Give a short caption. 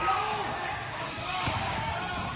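A basketball dribbled and bouncing on a hardwood gym floor during a game, with scattered impacts and indistinct voices of players and spectators echoing in the large hall.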